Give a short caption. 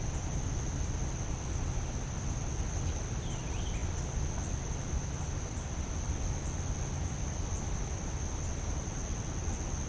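Insects trilling in one steady, high-pitched tone over a faint low rumble.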